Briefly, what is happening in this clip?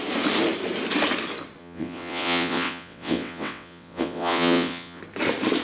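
Cowboy boots stomping and trampling broken plastic model toy trains: dense, irregular crunching, cracking and clattering of the fragments under the soles.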